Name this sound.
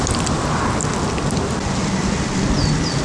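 wind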